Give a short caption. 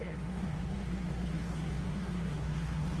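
Engine of a Cub Cadet Pro X 600 stand-on mower running with a steady hum.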